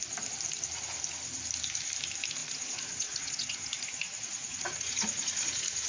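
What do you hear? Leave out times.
Breaded chicken shami kabab patties shallow-frying in hot oil: a steady sizzle with crackling spits.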